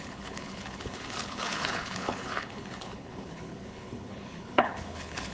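Metal bench scraper pressed down through a pan of Rice Krispies treats in a glass baking dish, making soft scraping sounds. There is one sharp click about four and a half seconds in.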